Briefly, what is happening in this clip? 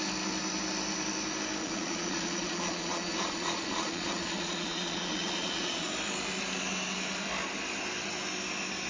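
Bench grinder motor running steadily, belt-driving an ATV axle that spins in pillow-block bearings as a makeshift lathe. A file held against the spinning steel axle makes a steady scraping hiss as it turns the axle down.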